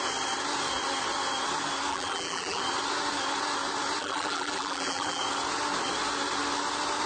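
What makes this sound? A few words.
chainsaw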